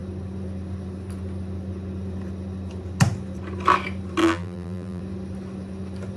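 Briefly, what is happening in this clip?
Kitchen work: scattered clinks and taps of dishes and utensils over a steady electrical hum.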